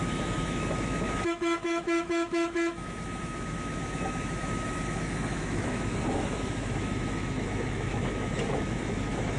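A vehicle horn gives about seven quick toots in a row, starting about one and a half seconds in, over the steady drone of a Bharat Benz 4023 truck's six-cylinder diesel and road noise heard from inside the cab. The engine is running evenly, all six cylinders firing after a cleaned injector nozzle was refitted.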